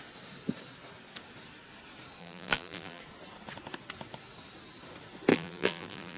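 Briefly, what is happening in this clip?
Hollow knocks of green bamboo poles being handled and set down.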